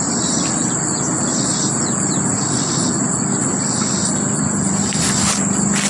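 Crickets trilling steadily at a high pitch, with a softer pulsing chorus just beneath, over a low background hiss. A few light knocks come near the end.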